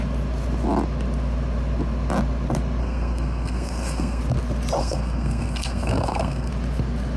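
Plastic shipping mailer being handled and opened: scattered scratches, rustles and sharp clicks, with a short rustle of crinkling plastic a little past five and a half seconds in, over a steady low hum.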